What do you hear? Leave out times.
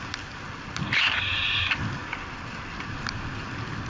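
Bicycle riding on a wet, rain-soaked paved path.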